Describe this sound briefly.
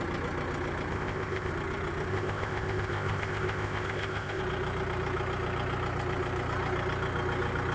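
Kubota MU5504 tractor's four-cylinder diesel engine running steadily at low revs, just over 1,000 rpm.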